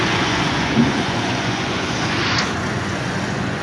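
Road traffic noise: a steady roar of passing vehicles that fades slowly.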